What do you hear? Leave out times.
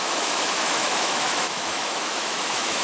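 White-water river rapids rushing.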